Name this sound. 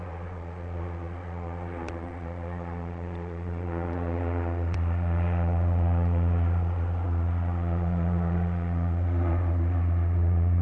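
turboprop aircraft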